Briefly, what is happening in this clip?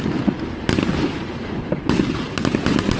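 Aerial fireworks display going off.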